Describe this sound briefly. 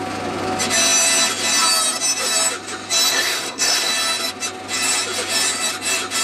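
Bandsaw cutting a wooden block.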